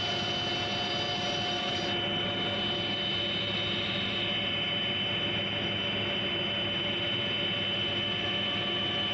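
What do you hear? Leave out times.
Aircraft engine noise heard from on board: a loud, steady drone with several held tones, unchanging throughout.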